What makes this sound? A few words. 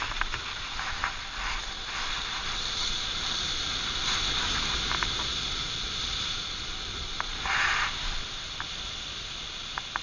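ambient hiss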